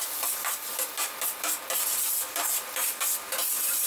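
Spoon scraping and clinking around a stainless steel kadai at about three strokes a second, stirring butter as it melts, over a steady sizzle from the melting butter.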